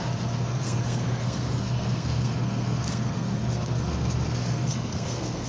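Steady low mechanical hum over a rush of even background noise, with a brief thin tone at the very start and a few faint ticks.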